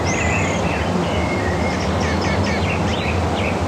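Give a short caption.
Songbirds chirping and trilling on and off over a steady low rumble of travel noise from the moving vehicle.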